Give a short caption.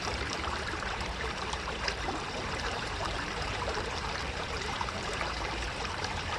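Shallow river water flowing and babbling over stones, a steady, even rush.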